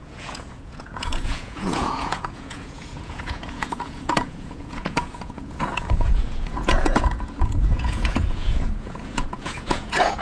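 Gloved hands rustling and clinking camping cookware out of a mesh stuff sack, with many small knocks and clicks and a few low bumps of handling.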